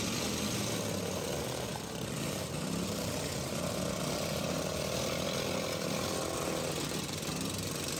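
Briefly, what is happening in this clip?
Several pro-modified riding lawn mower engines running together, their pitches rising and falling as they rev and ease off in a steady dense din.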